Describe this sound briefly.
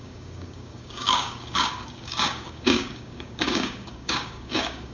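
Crisp rice-flour chakli crunching as it is bitten and chewed.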